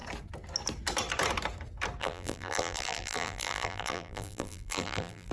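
Small ratchet wrench clicking in short, irregular runs as the nuts are driven onto the studs that hold a fork-mounted wind deflector.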